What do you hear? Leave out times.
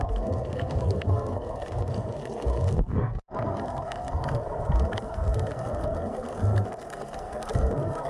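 Muffled underwater sound picked up by a camera in a waterproof housing: an uneven, dull rumble of moving water with many small knocks.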